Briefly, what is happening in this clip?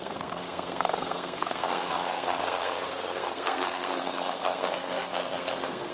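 Airbus H225 Super Puma rescue helicopter running, with rotor noise and a steady high turbine whine.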